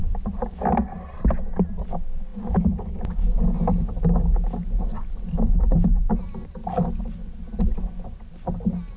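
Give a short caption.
Mercury 3.5 hp outboard running steadily on a moving kayak, with water splashing irregularly against the hull.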